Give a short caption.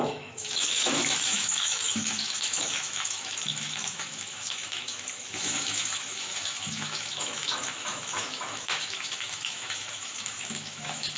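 Sliced onions dropped into hot oil in a steel kadai.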